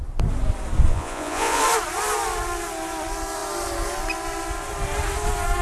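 DJI Mavic Air drone's propellers whining as it comes back in to land. The pitch dips about two seconds in, then holds steady. Gusts of wind rumble on the microphone underneath.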